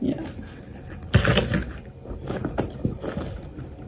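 Handbag being handled: a soft knock about a second in, then a run of small clicks and rasps as the metal zipper of a faux-leather Steve Madden crossbody bag is pulled open.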